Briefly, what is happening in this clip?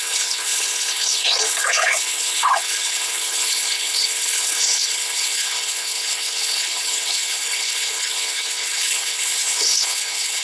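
Two people brushing their teeth at a bathroom sink: a steady hiss.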